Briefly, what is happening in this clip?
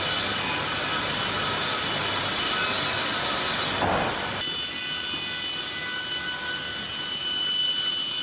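Sawmill machinery sawing timber: a loud, steady noise of blades running through wood.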